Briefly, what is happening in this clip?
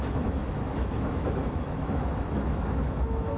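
NT100 diesel railcar running steadily along the line, heard from inside the driver's cab: continuous engine and wheel-on-rail noise.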